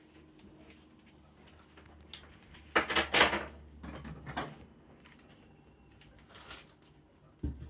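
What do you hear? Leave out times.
Kitchen clatter.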